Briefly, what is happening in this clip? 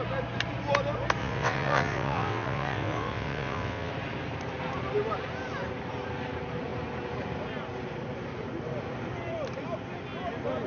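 Distant voices and calls from players and the sidelines, with no clear words.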